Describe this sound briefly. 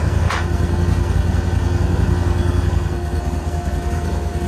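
Homebuilt sawmill's engine running steadily, with a few sharp knocks.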